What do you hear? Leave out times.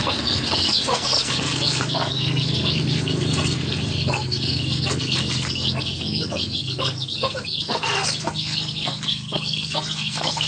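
A flock of young chicks cheeping continuously while they peck at feed.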